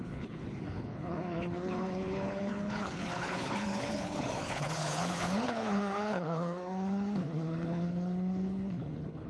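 Škoda Fabia R5 evo rally car's turbocharged four-cylinder engine at full throttle. Its pitch climbs through each gear and drops sharply at several quick gear changes as the car accelerates past.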